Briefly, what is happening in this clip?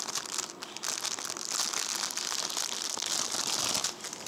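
Small clear plastic bags of diamond-painting drills crinkling and rustling as they are handled.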